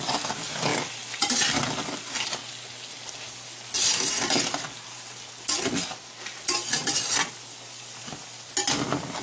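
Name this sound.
frying pan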